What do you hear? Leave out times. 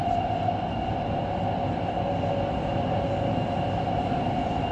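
Qingdao Metro Line 2 train running between stations, heard from inside the carriage: a steady rumble with a whine that rises slightly in pitch as it goes.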